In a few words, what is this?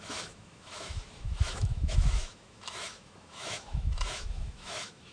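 pet brush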